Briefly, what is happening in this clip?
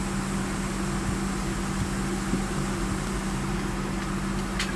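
Steady airliner cabin drone with a constant low hum.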